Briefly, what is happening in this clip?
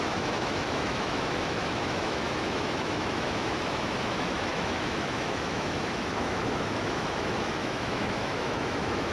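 Steady rush of ocean surf and wind on a rocky coast, with no separate wave crashes standing out.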